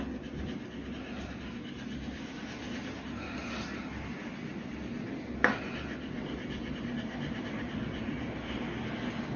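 Wax crayon scribbling on paper: a faint, continuous scratchy rubbing as a small flower is coloured in with tight circular strokes, with a few light taps against the paper.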